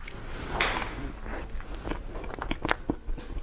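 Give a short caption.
A person eating chocolate cake from a spoon: chewing and mouth sounds, with many short sharp clicks scattered throughout.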